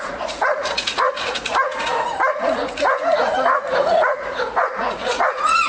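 Belgian Malinois barking rapidly and repeatedly, roughly one to two barks a second, aroused and aggressive at a decoy who threatens it with a stick during protection training, the build-up of drive before the bite.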